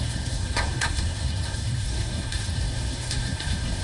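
Two sharp clicks about half a second in, the second louder, from the expanding-foam dispensing gun held against the foundation wall, with a few faint ticks over a quiet steady hiss.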